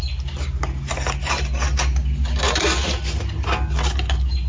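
Pliers clicking and scraping on a strip of galvanized sheet steel as its bent flange is worked back straight by hand, with a sharper click a little before three seconds in. A steady low hum runs underneath.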